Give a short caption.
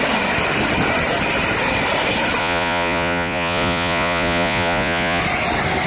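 Firecrackers going off in a long, continuous, dense crackle of rapid bangs.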